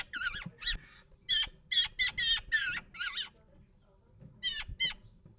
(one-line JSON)
{"title": "Ottignies-Louvain-la-Neuve, Belgique - Birdsbay, hospital for animals", "date": "2016-06-27 20:00:00", "description": "Birdsbay is a center where is given revalidation to wildlife. It's an hospital for animals.\n0:00 to 3:30 - Nothing's happening. Increasingly, a jackdaw asks for food.\n3:30 to 4:55 - Giving food to the four jackdaws.\n4:55 to 6:43 - Giving food to the three magpies.", "latitude": "50.66", "longitude": "4.58", "altitude": "78", "timezone": "Europe/Berlin"}